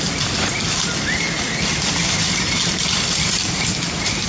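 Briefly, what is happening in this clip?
Outdoor ambience over dry leaf litter: scattered light clicks and rustles.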